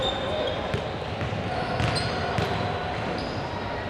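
Basketball bouncing on a hardwood gym floor, a few separate knocks, with short sneaker squeaks and background voices in a large, echoing gym.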